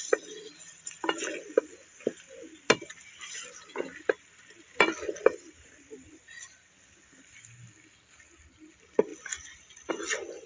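A spoon stirring chicken feet in a metal karahi, scraping and knocking irregularly against the pan, with a frying sizzle underneath. The stirring eases off briefly about two-thirds of the way through.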